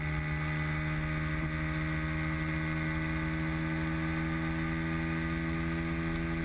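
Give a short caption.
Racing motorcycle engine at speed, heard from a tail-mounted onboard camera.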